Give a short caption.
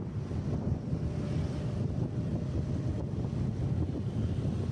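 Motorcycle engine running steadily while riding in traffic, with road noise.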